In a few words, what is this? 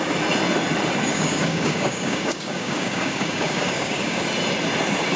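freight train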